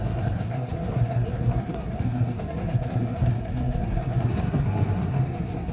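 Suzuki 15 hp outboard motor running steadily just after starting, on a test run after its gearbox gears were replaced.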